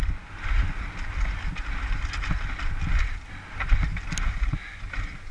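Downhill mountain bike ridden fast over a rough, dry dirt trail, recorded on a helmet camera: heavy wind rumble on the microphone mixed with a steady stream of knocks and rattles as the bike hits roots and rocks.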